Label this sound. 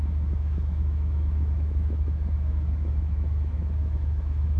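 ferry engine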